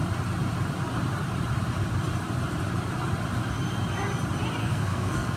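Steady low rumble of room noise, even throughout, with faint indistinct voices barely above it.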